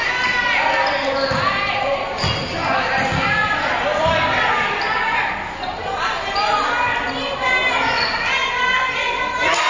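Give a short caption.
A basketball being dribbled and bouncing on a gym's hardwood floor, with many players' and spectators' voices calling and shouting throughout.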